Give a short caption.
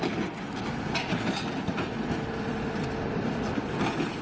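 Heavy machinery at work: a steady engine drone under frequent metallic clanks and knocks.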